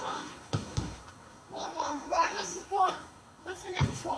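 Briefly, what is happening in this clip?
Children's voices calling out and laughing, with several sharp thuds of a football being struck.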